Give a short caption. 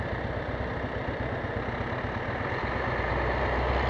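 Motorcycle engine running while riding, with steady road and wind noise.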